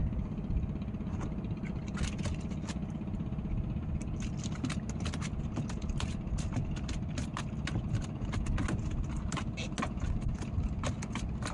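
Small clicks and clinks of fishing tackle being handled at a boat's rail, coming thick from about six seconds in and loudest near the end, over a steady low rumble.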